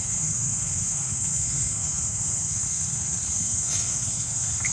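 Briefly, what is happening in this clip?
Steady, high-pitched drone of an insect chorus.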